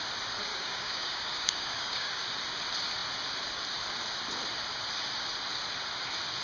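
A steady, even hiss that runs unchanged throughout, with one short sharp click about two seconds in.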